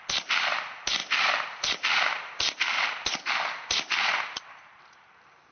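Lakefield Mossberg .22 LR rifle fired rapidly: about seven sharp shots roughly three-quarters of a second apart, each followed by a short echo, then the firing stops.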